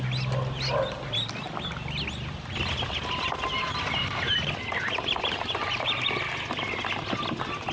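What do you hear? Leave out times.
A group of domestic ducklings peeping continuously: a quick, dense string of short high-pitched calls.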